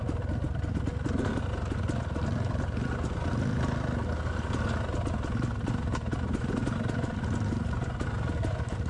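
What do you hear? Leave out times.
Dirt bike engine running on a trail ride, its note rising and falling as the throttle is worked.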